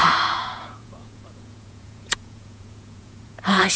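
A woman's long breathy sigh out, followed by a single sharp click about two seconds in and the start of a voiced sound near the end.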